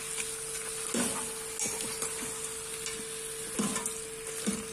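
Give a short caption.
Spiced chicken pieces sizzling in hot oil in an Instant Pot's stainless steel inner pot while a wooden spoon stirs them, knocking irregularly against the pot.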